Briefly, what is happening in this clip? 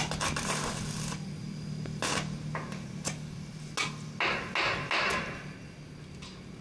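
Welding work on a hollow-steel roof frame.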